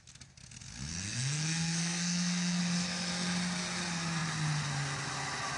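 Small four-wheel-drive off-roader's engine revving up about a second in and held at high revs as it spins its wheels and slides around in circles on snow, with a steady hiss over it; the revs ease off slightly near the end.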